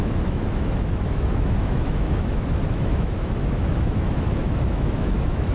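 Steady low rumble and hiss of background noise, even throughout with no distinct events.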